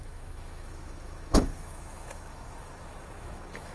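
A single sharp thump about one and a half seconds in, a Ford Bronco Sport's driver's door being shut, over a faint steady low background.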